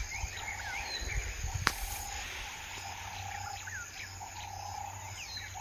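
Savanna ambience: many small birds calling in short falling whistles over a steady insect drone. A single sharp click comes about one and a half seconds in.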